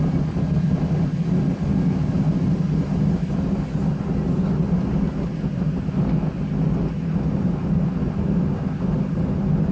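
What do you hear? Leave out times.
Cabin noise of a Southwest Boeing 737 taxiing to the gate: the jet engines running at idle as a loud, steady low hum.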